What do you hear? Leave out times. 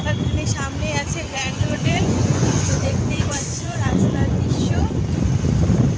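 Steady road and traffic noise heard from a moving vehicle in city traffic, with wind on the microphone.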